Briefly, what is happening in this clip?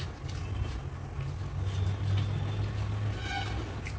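Eating by hand: rice and curry being mixed and chewed, with many small wet clicks and smacks.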